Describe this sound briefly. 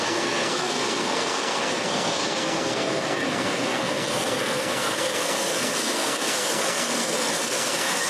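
A field of dirt-track race cars running at speed around the track, their engines a loud continuous drone that rises and falls in pitch, with crowd voices mixed in.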